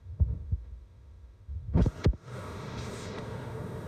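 Muffled low thumps from a phone being handled against its microphone, with two sharp knocks about two seconds in, followed by a steady background hum.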